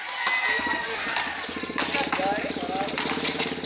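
A small engine idling, a steady low hum that settles into a fast, even putter about one and a half seconds in, with a few sharp knocks over it.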